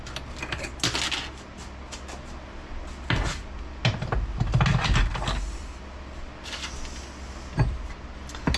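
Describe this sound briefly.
Internal metal parts of an NP241C transfer case being worked loose and lifted out as a unit: irregular metallic clicks, clinks and knocks, in clusters.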